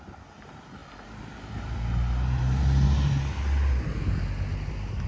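A motor vehicle passes close by on the street. Its engine hum and tyre noise swell about one and a half seconds in, are loudest around the middle, then ease off.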